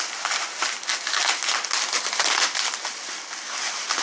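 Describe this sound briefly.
Plastic packing material, foam wrap sheets and bubble wrap, crinkling and rustling as hands dig it out of a cardboard shipping box, with many sharp crackles.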